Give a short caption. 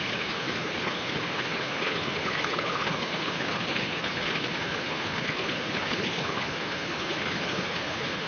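Steady rush of a small waterfall.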